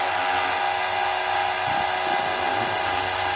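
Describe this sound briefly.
Electric chainsaw chain sharpener running with a steady motor whine.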